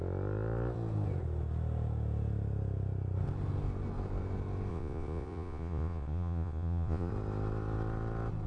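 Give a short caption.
Yamaha R15M's single-cylinder engine through an aftermarket SC Project exhaust, riding under way, its loud note rising and falling in pitch several times as the revs change.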